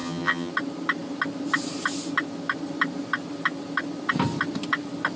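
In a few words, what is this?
turn signal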